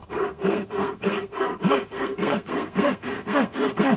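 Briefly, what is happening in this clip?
Freshly sharpened wooden-handled hand saw cutting through timber with rapid, steady back-and-forth strokes.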